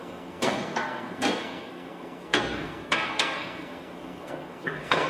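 Laguna 14X bandsaw's guard and housing parts being worked loose and handled: a series of sharp knocks and clanks, unevenly spaced, each with a short ring.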